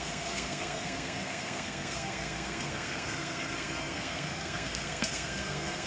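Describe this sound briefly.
Steady rushing background noise.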